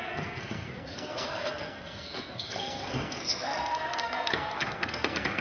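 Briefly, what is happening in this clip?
A basketball being dribbled on a hardwood gym floor, the bounces echoing in the hall, under a steady mix of players' and spectators' voices.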